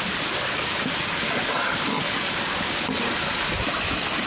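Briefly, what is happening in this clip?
Steady rushing of a small creek.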